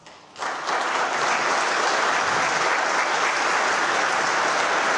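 Audience applauding, starting suddenly about half a second in and holding steady.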